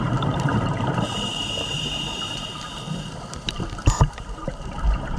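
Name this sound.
scuba regulator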